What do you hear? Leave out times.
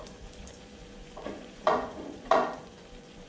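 Kitchen utensils knocking and scraping against a wok during stir-frying.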